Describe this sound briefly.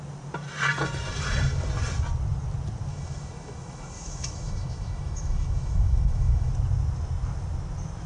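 Cast iron Dutch oven being lifted off its bottom coals and set down, its wire bail handle and a metal lid lifter clinking and scraping.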